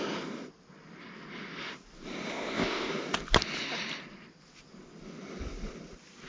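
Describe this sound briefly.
A person breathing close to the microphone: a few long, soft breaths.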